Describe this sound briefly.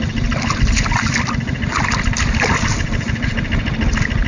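A steady low motor drone runs throughout, with short splashes of water scattered through it.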